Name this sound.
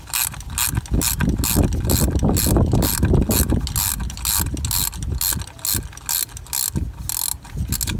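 ratchet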